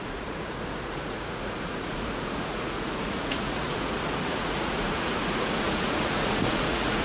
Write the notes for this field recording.
summer afternoon with strong and hot winds